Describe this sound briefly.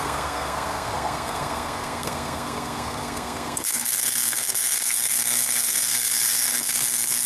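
Harbor Freight 90-amp flux-core wire welder laying a bead.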